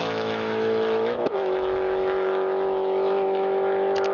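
Car engine running at high, steady revs, with a quick flick up and drop in pitch about one and a half seconds in, as at a gear change, then holding a steady note.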